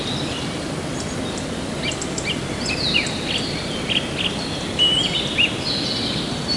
A binaural foldown of an Ambisonic recording from within the safety perimeter at Afrikaburn; the burning of the art piece Pipe Dreams
Northern Cape, South Africa, 2 May 2019